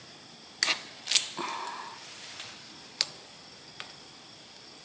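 Hand cutters snipping plastic zip ties off a fence post: four sharp clicks, the loudest just over a second in.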